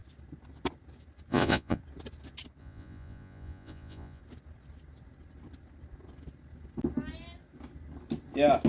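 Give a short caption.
Cedar boards and rails handled on a wooden workbench: a few sharp knocks.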